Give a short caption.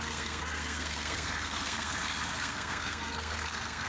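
Diesel-electric locomotive engine running with a steady low rumble as it hauls a passenger train past.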